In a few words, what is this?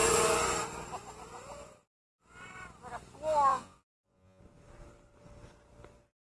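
racing drone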